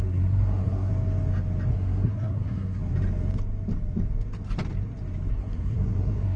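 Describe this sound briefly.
Bobcat compact excavator's diesel engine running steadily under working load, heard from inside the cab.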